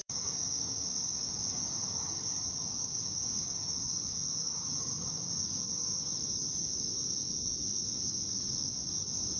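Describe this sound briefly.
Steady high-pitched insect chorus, with a low rumble underneath.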